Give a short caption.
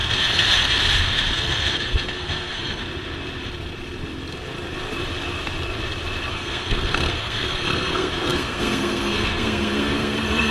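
Yamaha dirt bike engine running under way on a dirt trail, its pitch rising and falling as the throttle is opened and closed, with a steady rumbling rush underneath.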